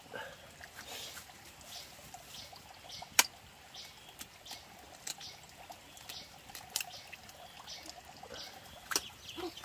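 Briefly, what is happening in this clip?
Chickens clucking and birds chirping, with scattered sharp knocks and clicks.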